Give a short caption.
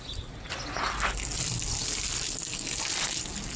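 Water pouring and splashing steadily onto tomato plants and the soil around them as they are watered.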